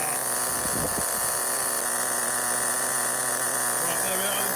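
Small nitro glow engine of a Hot Bodies Tornado RC car idling steadily on old fuel, with a short thump about a second in.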